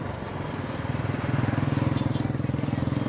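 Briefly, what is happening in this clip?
A pack of motorcycles running together as they escort a bullock cart, growing louder as they approach, with men's voices shouting over the engines.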